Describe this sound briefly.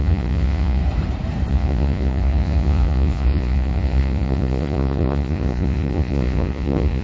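Freight train's boxcars and tank car rolling past on steel wheels: a steady, heavy rumble of the wheels on the rails.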